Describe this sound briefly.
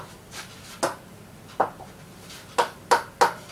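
Stylus tapping and dragging on the glass face of an interactive touchscreen board as a word is handwritten: about a dozen short, sharp clicks at an uneven pace.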